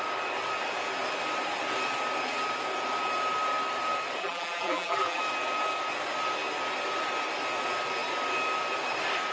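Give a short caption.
Battery-powered toy train motor running steadily: a constant high-pitched whine over a steady hiss and rattle.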